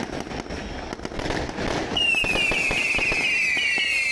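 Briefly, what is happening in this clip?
Aerial fireworks shells bursting in rapid, overlapping bangs.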